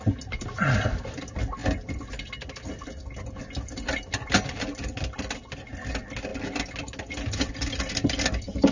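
Large mounting nut and washer being hand-threaded onto a kitchen faucet's shank from under the sink: a steady run of quick clicks and scrapes, with hoses and fittings rubbing.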